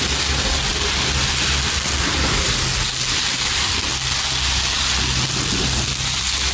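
Pyrotechnic fountains and fireworks giving a loud, steady hissing crackle, with no separate bangs, over a continuous deep low rumble.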